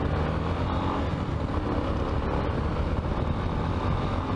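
Yamaha XTZ Ténéré 250's single-cylinder engine running steadily under way, with road noise.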